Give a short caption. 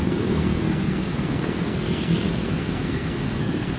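Steady low rumbling noise, with the flutter typical of wind buffeting the camera's microphone.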